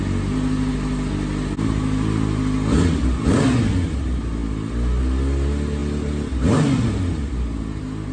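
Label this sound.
motorcycle engine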